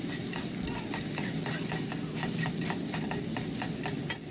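A fork scraping and tapping against a stainless steel frying pan while scrambling an egg, several sharp clicks a second, over the steady sizzle of the egg frying in oil.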